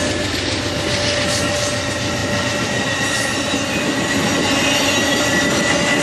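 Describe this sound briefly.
Amtrak Coast Starlight approaching behind GE P42 diesel locomotives.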